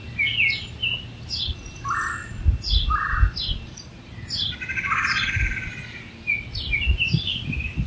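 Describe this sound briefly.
Songbirds calling.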